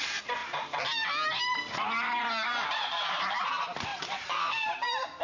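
Domestic geese honking loudly and repeatedly, several harsh calls in quick succession, from a broody white goose that has just been made to get off her nest, joined by other geese close by.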